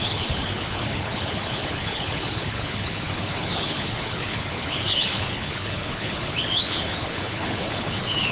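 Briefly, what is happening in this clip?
Several songbirds chirping and singing over a steady outdoor background hiss.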